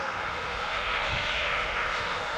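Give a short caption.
C17 steam locomotive and DH45 diesel-hydraulic locomotive hauling a passenger train at a distance.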